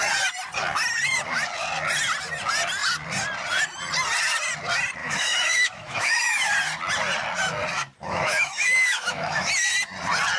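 A pen of hungry piglets squealing loudly all together while waiting to be fed, with many high squeals overlapping and a brief lull about seven and a half seconds in.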